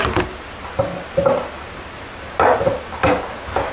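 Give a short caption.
Irregular clicks, knocks and scrapes of a mannequin's stand pieces being handled and fitted into the base.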